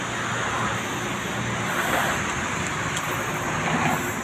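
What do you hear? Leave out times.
Steady outdoor background of distant engine and traffic hum, with a few soft swells and no sharp events.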